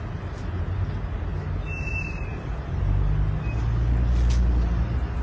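Low, steady rumble of background noise that swells about three seconds in, with a brief faint whine about two seconds in.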